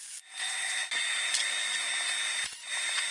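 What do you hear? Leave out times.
MIG welding arc from a Lincoln Electric Power MIG 210 MP running .030" wire at 280 in/min and 19 volts with C25 shielding gas.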